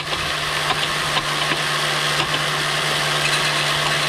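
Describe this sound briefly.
Scale-model stone crusher and conveyor belt running, their motors humming under a dense, fast rattle and crunching of small stones being carried and crushed.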